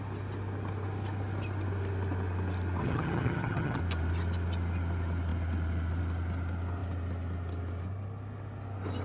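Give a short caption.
Heavy diesel bulldozer engine running under load, with repeated metallic clanks from the tracks.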